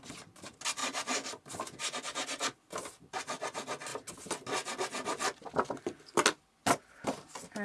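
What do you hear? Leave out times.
Scissor blade scraped along the edge of a sheet of paper in many quick, irregular strokes, distressing the edge to give it a worn, frayed look.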